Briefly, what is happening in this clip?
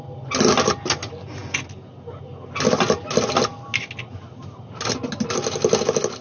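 Sewing machine stitching a seam through layered cotton fabric in four short runs with pauses between, over a low steady hum.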